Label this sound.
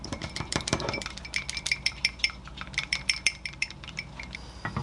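knife chopping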